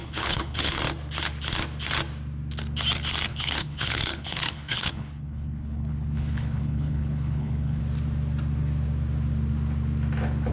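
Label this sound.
power tool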